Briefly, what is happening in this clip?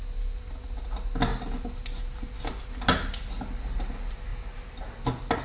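Light clicks and taps of small screws being handled and set into the holes of a carbon-fibre drone frame's top plate by hand.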